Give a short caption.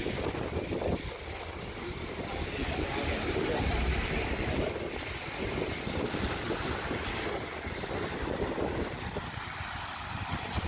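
Gusts of wind buffeting the microphone in an uneven low rumble that swells and eases, over a steady hiss of heavy rain.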